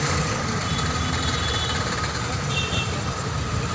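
Road traffic: the steady rumble of engines from slow-moving cars, auto-rickshaws and motorcycles close by, with a couple of brief high tones about halfway through.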